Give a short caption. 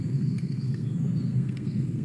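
A steady low rumble, with faint scattered high clicks and chirps above it.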